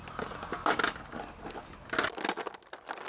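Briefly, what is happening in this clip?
Handfuls of river snails' shells clattering and knocking against each other and a metal bowl as they are handled, with water swishing as they are washed in the bowl.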